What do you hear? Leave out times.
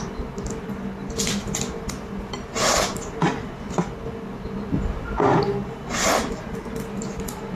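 Close-up eating sounds of a balut: scattered crackles as the eggshell is picked off by hand, and wet bites and chewing of the egg.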